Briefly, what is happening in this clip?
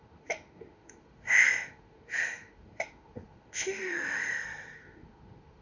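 A woman sneezing in a fit: a quick series of stifled and half-stifled sneezes with sharp breaths between, ending in a longer sneeze with voice in it.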